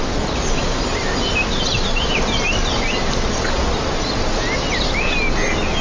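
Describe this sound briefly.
Steady background noise of a grove.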